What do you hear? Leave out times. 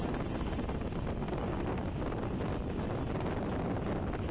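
Steady rush of wind buffeting the microphone at an open train window, over the low rumble of the moving train.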